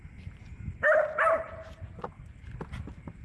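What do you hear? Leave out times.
A dog barking.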